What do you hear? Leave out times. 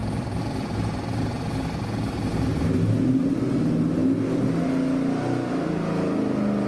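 Stroked 376 cu in GM Gen 4 LS V8 on an engine dynamometer, idling.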